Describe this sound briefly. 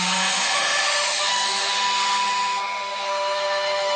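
Rockwell Sonicrafter F30 oscillating multi-tool switched on.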